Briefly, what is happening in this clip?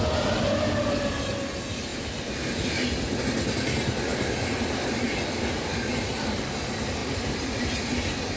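WAP-7 electric locomotive and its express coaches passing at speed: the sound builds as the train approaches.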